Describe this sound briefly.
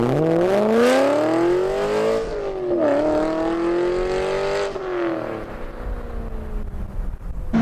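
BMW M3's S65 V8 through a Meisterschaft GT cat-back exhaust.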